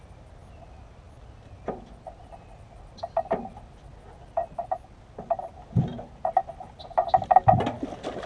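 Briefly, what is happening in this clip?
Irregular knocks and splashes in clusters as a fish on a bowfishing line is pulled in to the side of a metal jon boat.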